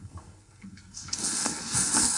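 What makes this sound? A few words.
cloth rustling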